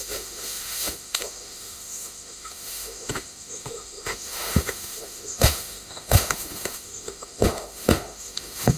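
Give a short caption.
Insects chirring steadily at a high pitch.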